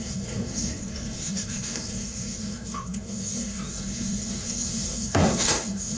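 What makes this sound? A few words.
water tap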